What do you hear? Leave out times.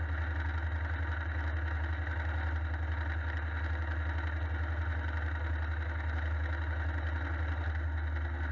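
Allis-Chalmers 160 tractor's three-cylinder Perkins diesel engine running steadily close to the microphone as the tractor drives through snow.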